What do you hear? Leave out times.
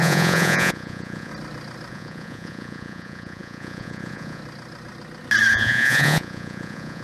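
Car engine revving up.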